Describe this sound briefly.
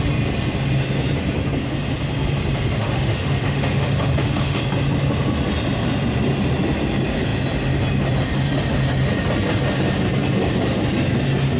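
Intermodal freight train's container and trailer cars rolling past.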